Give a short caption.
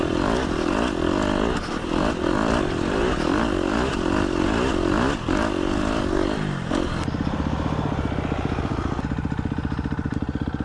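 Husqvarna FC 250 four-stroke single-cylinder dirt bike engine with an FMF exhaust, ridden on sand: the engine note climbs and falls repeatedly as the throttle is worked, with wind on the helmet microphone.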